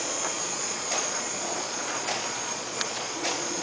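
A steady high-pitched electrical whine, with faint soft ticks about once a second.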